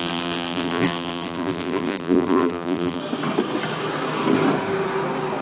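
Scattered light knocks, clicks and scraping as a home theater amplifier circuit board with its mains transformer is handled and pulled out of a wooden speaker cabinet.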